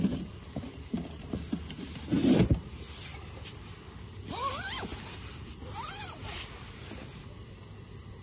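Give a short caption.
A steady high-pitched chorus of crickets that swells and fades. Over it, a person rustling about inside a tent.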